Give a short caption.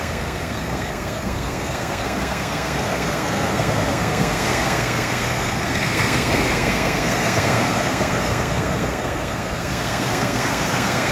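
Small sea waves washing up onto a sandy beach and drawing back, in swells that rise and fall.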